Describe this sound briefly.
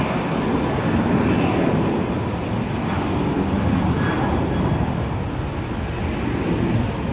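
Jet airliner engines heard as a steady, loud rush of noise with faint whining tones in it.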